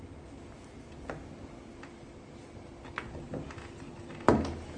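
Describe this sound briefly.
A kitten playing with a toy mouse on a wooden parquet floor: scattered light taps and scuffs.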